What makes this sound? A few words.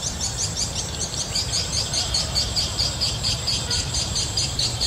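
chirping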